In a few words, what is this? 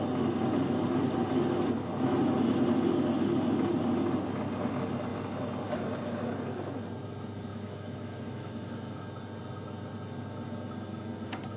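lathe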